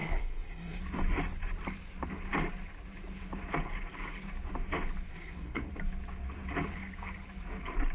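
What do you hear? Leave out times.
Water rushing and slapping against the hull of a Leisure 17 bilge-keel sailboat heeled under sail in choppy water, with frequent sharp splashes of spray and a heavy wind rumble on the microphone.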